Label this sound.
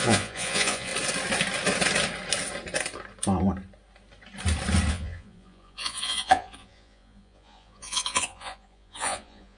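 chewing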